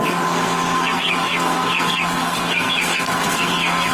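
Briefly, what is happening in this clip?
Young chickens peeping: many short, high chirps, each falling in pitch, coming in quick clusters.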